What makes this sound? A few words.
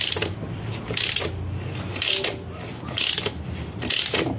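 ratchet wrench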